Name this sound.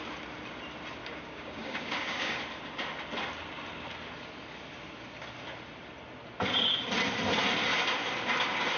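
wrecking ball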